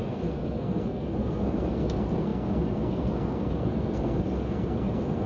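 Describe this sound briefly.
Automatic brush car wash heard from inside the car: water spray and rotating brushes working over the body and windshield, a steady, loud, low rumble.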